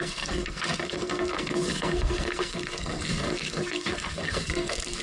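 Hot water swirling and sloshing in a blackened metal camp kettle as a thin stick stirs it, with many scattered crackles and pops from the wood fire beneath.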